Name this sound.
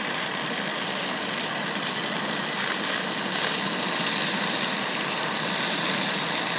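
gas torch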